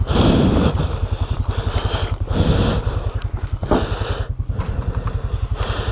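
A Can-Am Outlander 700 ATV engine left idling, a steady pulsing rumble, under footsteps crunching and branches brushing as someone pushes through dry bush on foot.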